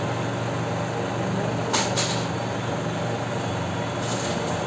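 Steady low hum and rumble of background work noise, with a sharp click about two seconds in and a short soft hiss near the end.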